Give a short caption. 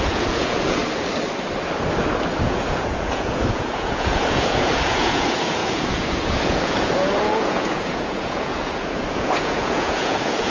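Sea waves breaking and washing over shoreline rocks, swelling and easing, with wind buffeting the microphone.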